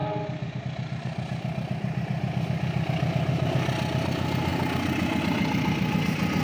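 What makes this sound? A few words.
train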